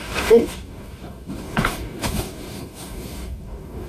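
A few faint, light clicks and rustles of small parts being handled by hand, mostly around two seconds in, in an otherwise quiet small room.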